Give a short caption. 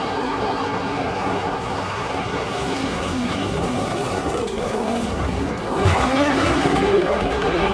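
Rally car engines revving hard at speed, the pitch rising and falling as the throttle and gears change.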